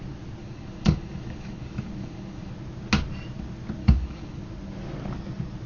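Sharp plastic clicks and snaps from the internals of an opened laptop being unclipped and pried loose by hand, four in all, the second and third the loudest, over a low steady hum.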